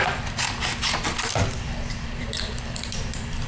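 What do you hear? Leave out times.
Scissors snipping in a quick, irregular run of short cuts.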